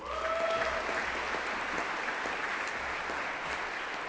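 Audience applauding in a large hall, starting a moment in and carrying on steadily, slowly fading. Over the start of the clapping, a single voice gives a short held whoop.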